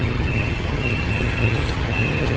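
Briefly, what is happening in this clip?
Steady street-traffic rumble.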